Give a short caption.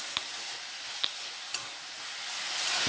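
Onion, tomato and spices sizzling in hot oil in a metal wok while being stirred, with a few sharp clicks of the stirring spoon against the pan.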